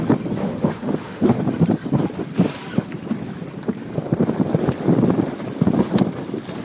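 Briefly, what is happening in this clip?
Spinning reel being cranked against a hooked fish, with water slapping at the boat hull and wind on the microphone: an uneven run of knocks and clicks over a low rumble.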